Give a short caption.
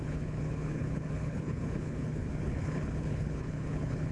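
Yamaha Drag Star 650's air-cooled V-twin engine running steadily at highway cruising speed, a constant low hum under heavy wind and road noise.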